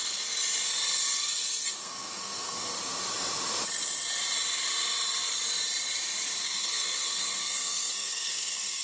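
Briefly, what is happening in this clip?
Small vertical belt sander running, its abrasive belt grinding the rusty carbon-steel tang of an old chef's knife in a steady hiss.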